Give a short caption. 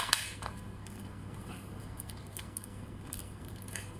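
Plastic screen bezel of an Asus FX504GD laptop pressed by hand onto the display lid, its clips snapping into place as sharp clicks.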